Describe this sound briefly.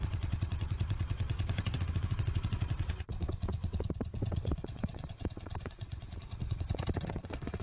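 Exhaust note of a Honda H'ness CB350's single-cylinder engine idling at the silencer, a steady run of low exhaust pulses.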